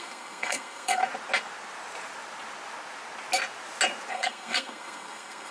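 About ten short, sharp clicks and snaps at irregular intervals over a faint steady hiss, with a quiet gap in the middle.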